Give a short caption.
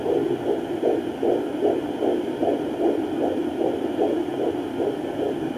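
Fetal heartbeat heard through a Sonoline B handheld fetal Doppler's speaker.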